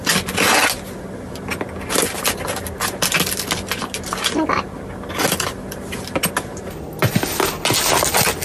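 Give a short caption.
Packing tape being pulled off a cardboard shipping box and the flaps folded open.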